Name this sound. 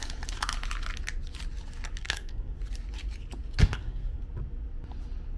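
crinkling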